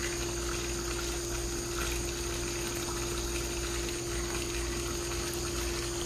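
Microwave oven running with a steady electrical hum, with faint crackling underneath.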